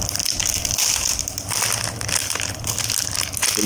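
Plastic bread-bun wrappers crinkling and crackling as they are held and moved about in the hands, in a quick irregular run of crackles.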